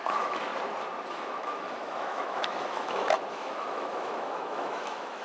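Bowling alley din: balls rolling down the lanes in a continuous rumble, with a sharp click about two and a half seconds in and a louder knock just after, like balls striking pins.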